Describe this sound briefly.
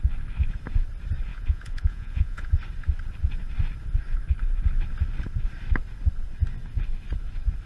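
Mountain bike riding fast down rough, rocky dirt singletrack, heard from a camera on the rider: a continuous uneven low rumble of wind buffeting and jolts, with frequent sharp clicks and rattles from the bike over rocks and bumps.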